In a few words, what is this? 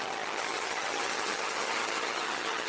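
go-kart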